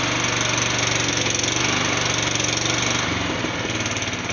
Sound effects > Other mechanisms, engines, machines
ohv gov over take1
Small OHV motor starting and holding varying RPMs. Not a very good take as it was raining outside and i had to run the thing in the garage. I'll retry outside later. Recorded with my phone.
shut-off, rev, starting, four-stroke, motor, stop, shutoff, run, lawnmower, fourstroke, idle, start, lawn-mower, rev-hold, machine, revving